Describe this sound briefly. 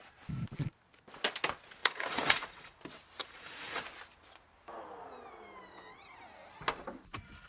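Rustling, clicks and knocks of boots being laced and gear handled in an SUV's cargo area.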